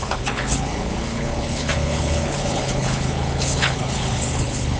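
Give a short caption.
Sheets of drawing paper handled and shifted on a table.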